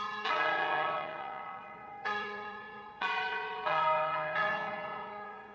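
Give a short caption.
Church tower bells ringing: several bells of different pitch struck one after another at uneven intervals, often two or three close together, each stroke ringing on and fading.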